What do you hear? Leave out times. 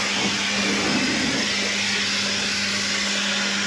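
Water spraying from a bathing hose onto a dog in a grooming tub, a steady hiss over a constant machine hum.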